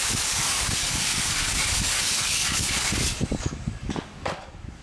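A loud, steady hiss of rushing air or spray that cuts off suddenly about three seconds in, followed by scattered low thumps.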